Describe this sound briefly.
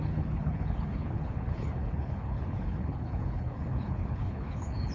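Outdoor ambience: scattered short bird chirps over a steady low rumble.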